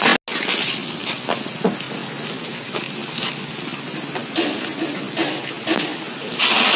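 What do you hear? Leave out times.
Thin plastic bag crinkling and rustling in irregular bursts as cats paw, nose and bite at it to get at the snack inside.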